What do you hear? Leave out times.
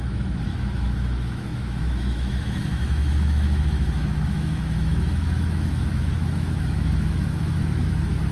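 KiHa 47 railcar's original DMF15HSA horizontal six-cylinder diesel engine, heard from inside the car.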